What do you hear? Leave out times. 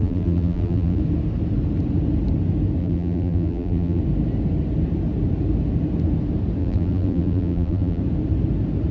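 Steady low rumble of a Boeing 737-400's CFM56-3 jet engines and rushing air heard inside the passenger cabin, even in level throughout.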